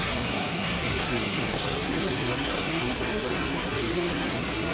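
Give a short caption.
Motorcycle engine running at a steady note while cruising at highway speed, over a constant rush of wind and road noise.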